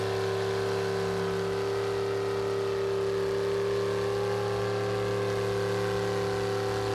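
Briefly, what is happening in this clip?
Ford mud truck's engine running at a steady, unchanging pitch as the truck crawls through deep mud on huge tires.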